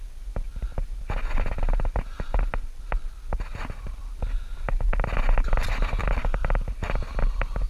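Rumbling wind and handling noise on a body-worn action camera's microphone, with many irregular clicks and knocks, as the angler moves and handles the rod.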